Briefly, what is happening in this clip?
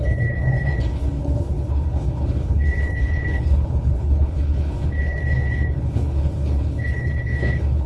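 A 1991 Dover traction elevator car travelling downward: a steady low rumble of the ride.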